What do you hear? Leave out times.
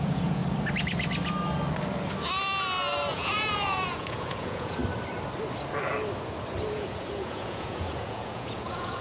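Farmyard ambience: birds calling and chirping in repeated short bursts.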